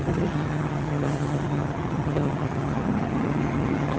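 A motor vehicle running close by, a steady engine hum that shifts to a higher pitch about three seconds in, over road traffic noise, with a few short sharp knocks along the way.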